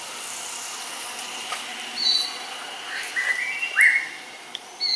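Forest birds calling: a few short high chirps and two rising whistled notes, the loudest about four seconds in, over a faint steady background hiss.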